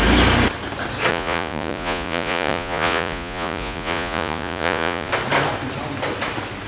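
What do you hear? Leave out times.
Marinated pork belly sizzling on a grill over charcoal, with many small crackling pops as juices drip onto the hot coals.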